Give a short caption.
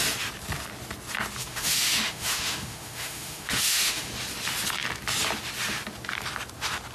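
Hands crumbling and raking dried pressed cornstarch, calcium carbonate and chalk: soft, irregular crunching and powdery rustling, with small sharp cracks now and then.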